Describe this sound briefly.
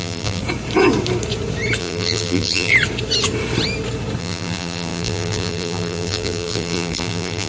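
Newborn Ragdoll kittens nursing.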